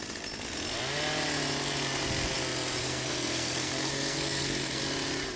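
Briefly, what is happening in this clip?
Small two-stroke gas chainsaw running at cutting revs while carving into a log, the engine note easing off and coming back between cuts.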